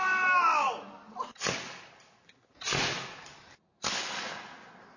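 A person yells for about a second, then a potato gun fires three loud sharp bangs about a second apart, each trailing off quickly.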